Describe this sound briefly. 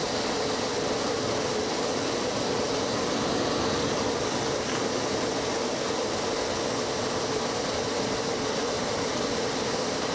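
Brush-roller potato peeling and washing machine running steadily: the motor and turning rollers hum and rumble, mixed with the hiss of the water spray and potatoes tumbling over the brushes.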